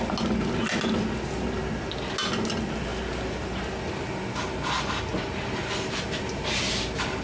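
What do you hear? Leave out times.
A metal spatula clinking and scraping against a ceramic bowl as egg-soaked bread is lifted out.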